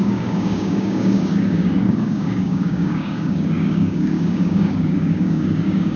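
Powerboat engines running at speed: a steady low drone with no breaks.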